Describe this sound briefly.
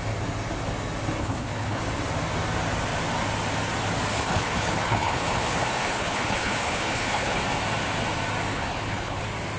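Diesel engine of an RM 80-92U ballast cleaning machine running steadily as the machine travels along the track, with a steady hum and rumble.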